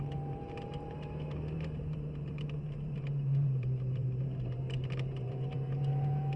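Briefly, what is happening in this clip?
Ford Sierra RS Cosworth's turbocharged 2.0-litre four-cylinder engine, heard from inside the cabin, revving hard and dropping back again and again as it pulls through the gears and lifts for corners.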